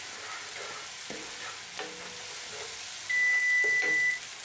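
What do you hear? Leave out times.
Spinach and garlic sizzling in a nonstick frying pan, stirred with a wooden spoon.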